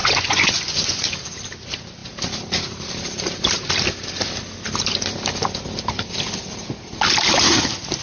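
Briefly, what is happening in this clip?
Hands splashing and sloshing in shallow muddy water among sticks while groping for fish, in irregular splashes.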